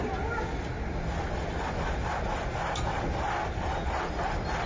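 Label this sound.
wall rubbing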